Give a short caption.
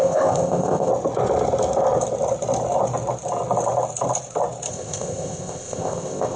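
A baby babbling and making small gliding vocal sounds, mixed with rustle and clicks from close handling.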